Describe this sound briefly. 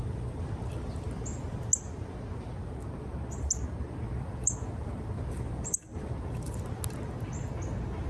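A male northern cardinal cracking seeds in its beak at close range.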